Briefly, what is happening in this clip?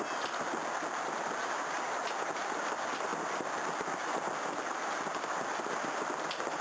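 Severe hailstorm: a loud, unbroken clatter of hailstones pelting a deck and patio furniture, dense steady noise with many sharp individual impacts.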